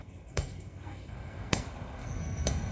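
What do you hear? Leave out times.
Outdoor background noise.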